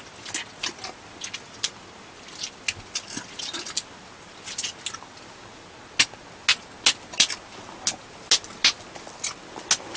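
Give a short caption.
Hands squeezing and kneading a soft wet lump over a pot.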